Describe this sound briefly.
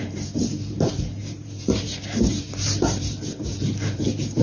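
Hands kneading a ball of bread dough on a floured tablecloth.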